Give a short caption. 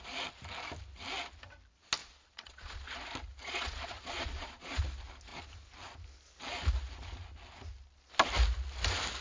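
A hand bow saw cutting through dead tree wood in steady, rhythmic back-and-forth strokes.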